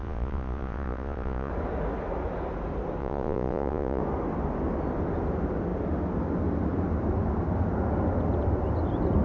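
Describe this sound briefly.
Airbus A320-family airliner's twin jet engines at takeoff power as it climbs out: a steady, deep rumble.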